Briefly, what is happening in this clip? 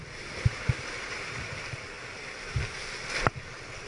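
Breaking surf whitewater rushing and hissing around a kayak riding the foam, the wash swelling and easing, with repeated sharp splashes as spray and water hit the kayak and the camera.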